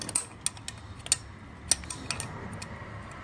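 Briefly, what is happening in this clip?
Sharp metallic clicks and clinks of a homemade pipe-style valve spring compressor on a cylinder head, as the valve spring is pushed down and the retainer and keepers are worked loose. The clicks come irregularly.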